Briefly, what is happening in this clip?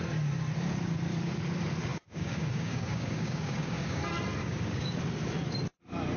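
Steady engine and road noise heard while riding through city traffic in an open vehicle.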